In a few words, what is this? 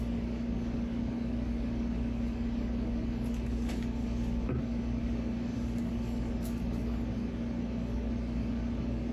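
machine hum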